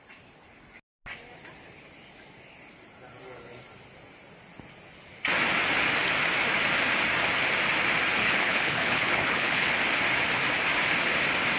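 Insects trilling at a high steady pitch over a faint background, broken by a brief dropout. About five seconds in, the sound cuts abruptly to the loud, steady rush of a fast-flowing stream.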